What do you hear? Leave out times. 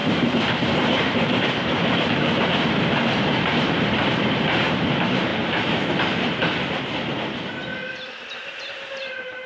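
Train of steel hopper wagons rolling past behind a saddle tank steam locomotive, the wheels clicking rapidly over the rail joints.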